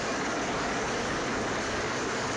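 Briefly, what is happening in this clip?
Search-and-rescue helicopter hovering low overhead: a steady mix of rotor and turbine-engine noise, so loud that it overloads the recording.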